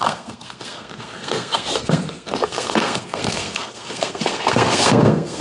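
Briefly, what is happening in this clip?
A product box being opened and its packaging handled: scattered knocks, scrapes and rustling.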